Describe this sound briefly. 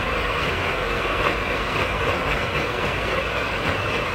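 Chase Pro dog slatmill running under a dog at a sprint: a steady clattering rattle of its plastic slats rolling on stainless steel bearings, with the paws pounding on the slats.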